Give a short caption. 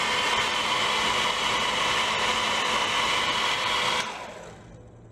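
Electric motors and propellers of a small VTOL model drone running with a steady high-pitched whir.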